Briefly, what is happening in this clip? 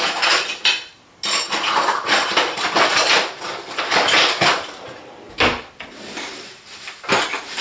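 Metal cutlery clattering as a spoon is dug out of a kitchen utensil drawer.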